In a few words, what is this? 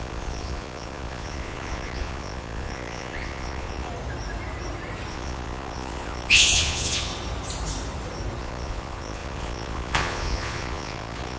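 insect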